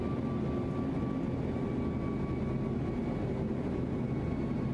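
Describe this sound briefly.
Airbus A340-600 cabin noise in the climb after take-off: a steady drone from its four Rolls-Royce Trent 500 turbofans, with a high whine that slowly falls in pitch.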